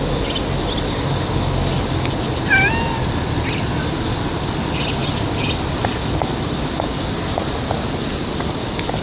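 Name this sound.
cat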